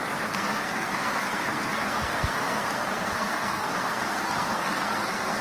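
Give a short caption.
Small mountain stream running over rocks, a steady rushing of water.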